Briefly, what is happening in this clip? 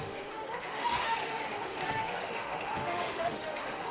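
A basketball is dribbled on a hardwood gym floor.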